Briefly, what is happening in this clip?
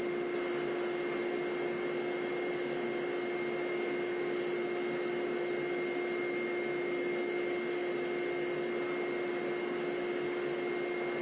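Vacuum cleaner running steadily with a constant hum and whine, its floor nozzle being drawn through a St Bernard's coat.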